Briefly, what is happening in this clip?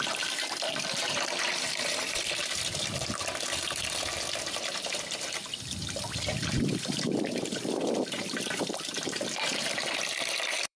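A thin stream of running water pouring over ripe tomatoes as they are rinsed by hand and splashing into a basin of water.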